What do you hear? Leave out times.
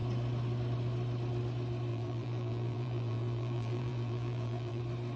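Electric garage door opener running as it raises a sectional overhead garage door.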